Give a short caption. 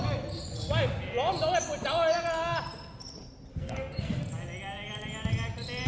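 A basketball being dribbled and bouncing on a hardwood court in a large sports hall, with repeated short thumps and players' voices calling out over them at intervals.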